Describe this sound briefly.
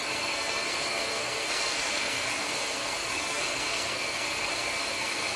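Carpet-cleaning extraction machine running steadily.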